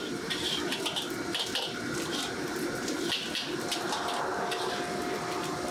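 Wok burner running with a steady rush of flame while a metal wok spatula scrapes and clinks against the wok in irregular strokes, stir-frying food.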